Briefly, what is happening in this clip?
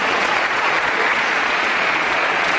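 Audience clapping, beginning a moment in and keeping up steadily as applause for an announced prize-winner.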